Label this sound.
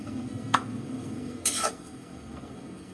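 pouring water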